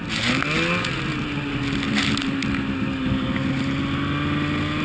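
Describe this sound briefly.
Ski-Doo XM snowmobile engine running as the sled rides through powder, its note holding fairly steady with small changes in pitch.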